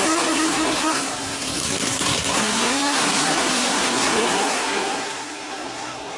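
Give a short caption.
Drag race car engines running at high revs, a loud engine sound whose tones climb and waver.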